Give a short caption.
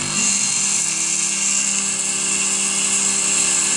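Desktop CNC milling machine 7073 running its spindle while a small end mill cuts aluminium under coolant: a steady high whine with a hiss from the cut.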